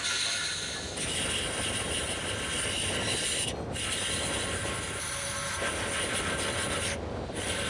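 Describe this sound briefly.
Grinder with a small wheel on a long shaft grinding a cast iron tractor transmission housing.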